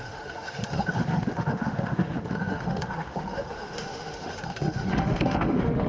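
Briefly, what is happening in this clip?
Scuba diver breathing through a regulator underwater: each exhalation releases a rushing burst of bubbles.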